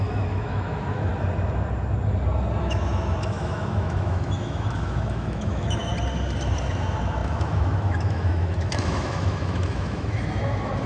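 Badminton rallies: sharp cracks of rackets striking the shuttlecock, the loudest about eight and a half seconds in and another near the end, with short squeaks of court shoes on the mat, over a steady low hum and distant voices in a large echoing hall.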